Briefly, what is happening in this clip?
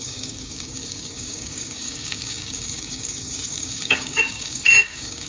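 Butter melting and sizzling steadily in a preheated nonstick frying pan.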